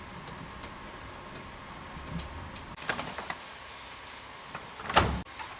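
Hand tools being worked and handled at a brake caliper and in a tool-chest drawer: light clicks, a scraping rustle about three seconds in, and a sharp knock just after five seconds, over a faint steady hum.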